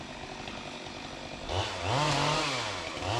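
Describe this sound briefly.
Chainsaw revving in two long bursts, its pitch rising and falling as the throttle is worked.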